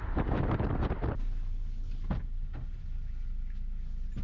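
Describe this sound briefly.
A car on the road, with wind buffeting the microphone.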